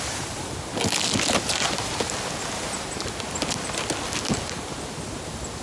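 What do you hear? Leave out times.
Close handling noise: clothing and gear rustling as an arrow is handled.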